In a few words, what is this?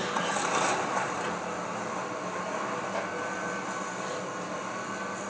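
excavator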